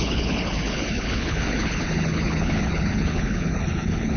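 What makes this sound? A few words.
car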